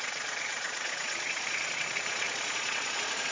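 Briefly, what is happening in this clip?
Kubota compact tractor's diesel engine running steadily at idle.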